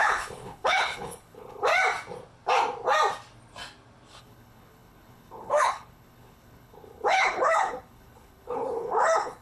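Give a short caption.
Miniature schnauzer barking repeatedly, alert barks at another dog outside the window, some single and some in quick runs of two or three.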